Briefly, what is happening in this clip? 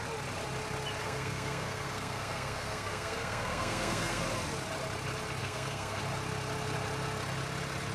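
Small narrow-gauge diesel locomotive running as it approaches and passes close by.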